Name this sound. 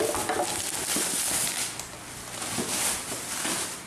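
bubble wrap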